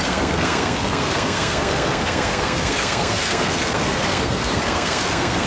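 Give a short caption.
Loud, steady hiss of white noise like TV static.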